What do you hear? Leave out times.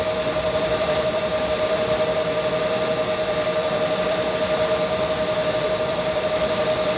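Cabin noise inside an Embraer 170 regional jet as it taxis: a steady rush with a steady two-note hum underneath.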